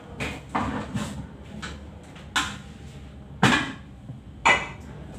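Kitchen clatter: a string of separate knocks and clinks of dishes and utensils being handled, the loudest two near three and a half and four and a half seconds in, the last with a short metallic ring.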